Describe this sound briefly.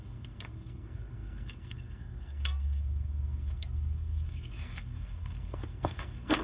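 Scattered metallic clicks and clinks of a wrench and brake hardware as bolts are undone on a car's rear drum parking-brake assembly.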